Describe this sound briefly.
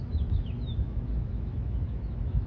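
Small birds chirping over a steady low outdoor rumble.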